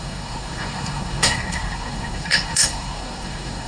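A few short, sharp clicks as a knife cuts through hollow filled chocolate pieces on a stone board: one about one and a half seconds in, then three close together a second later, the last of them the loudest.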